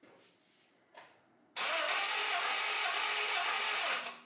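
Four-cylinder petrol engine cranked on its starter motor with all spark plugs removed, for a compression test on cylinder one: about two and a half seconds of loud, steady cranking that stops suddenly, after a couple of faint knocks. The cylinder builds normal compression, about 9 bar.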